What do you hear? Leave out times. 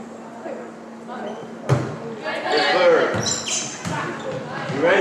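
Volleyball rally in a school gym.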